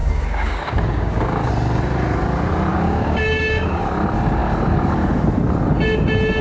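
Two-wheeler riding along a street with steady engine and road noise. A vehicle horn honks twice: a short toot about three seconds in, then a quick blip and a longer toot about five and a half seconds in.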